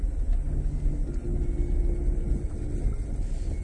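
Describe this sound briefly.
Low, steady rumble of a car driving slowly over a gravel dirt track, heard from inside the cabin, with a faint engine hum and occasional small knocks.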